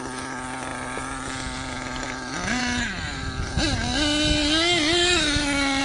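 HPI Savage XL nitro RC monster truck's small engine idling steadily, then revved up and down repeatedly from about two and a half seconds in as the truck drives off over the dirt.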